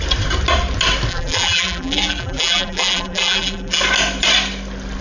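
Metal spoon stirring a thick egg and potato curry in a metal cooking pot, with a dozen or so irregular clinks and scrapes of the spoon against the pot's sides and bottom.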